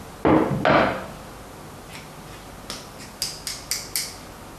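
Two sharp knocks from a ceramic mixing bowl and chopsticks as sticky dough is scraped out of the bowl onto a wooden board. About three seconds in comes a quick run of about six light clicks as the chopsticks are rubbed against each other.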